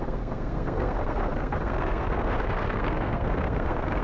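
Steady wind noise rushing over an onboard microphone on a moving Honda NC750X motorcycle, mixed with the bike's engine and tyre noise at cruising speed.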